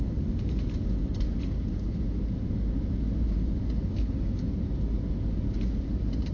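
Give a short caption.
Airbus A321neo cabin noise heard from a window seat while the jet rolls along the ground: a steady, even low rumble, with a faint steady whine above it and a couple of light clicks.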